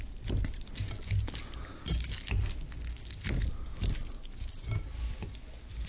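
Wooden chopsticks mixing sauced makguksu noodles in a ceramic bowl: wet, squishy stirring of the noodles with about ten irregular knocks as the chopsticks strike the bowl.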